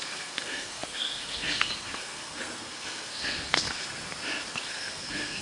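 Footsteps climbing a dirt trail of log steps and leaf litter, with a few sharp crunches, the loudest about three and a half seconds in. Birds chirp now and then over a faint steady high-pitched tone.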